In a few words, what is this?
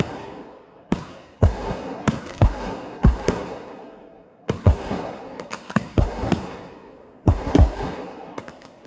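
fireworks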